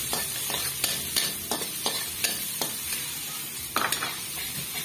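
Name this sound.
stir-frying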